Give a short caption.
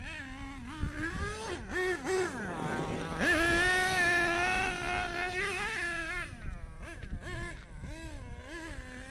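HPI Savage XL RC monster truck's small nitro engine revving, its pitch climbing and dropping over and over as the throttle is blipped.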